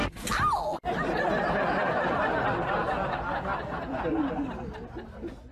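People laughing and chattering, fading out near the end. Just before, a short cry falls in pitch about half a second in.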